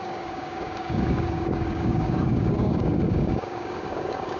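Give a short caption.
Yamaha YBR 125 motorcycle's single-cylinder engine running at a steady pitch.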